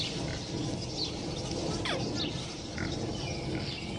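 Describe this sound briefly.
Horses being ridden in a sand arena.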